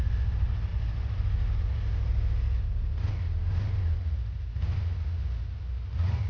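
2018 Suzuki GSX250R's 248 cc parallel-twin engine running through its stock exhaust: a steady idle with a few short throttle blips in the second half. The owner calls the stock exhaust super quiet and vacuum sounding.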